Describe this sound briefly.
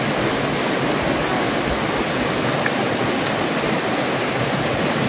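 Steady rush of water running over the rocks of a shallow forest stream.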